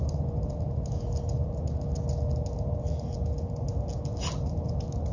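Steady low engine-like roar from a metal-casting plant's equipment, with a steady whining tone held over it, which the uploader puts down to failing equipment. Scattered faint clicks run over the top, and a brief falling whistle comes about four and a half seconds in.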